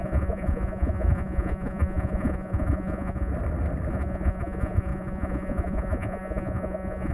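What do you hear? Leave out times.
Steady, loud wind rush and low rumble on the microphone of a bicycle-mounted GoPro while riding along a paved road.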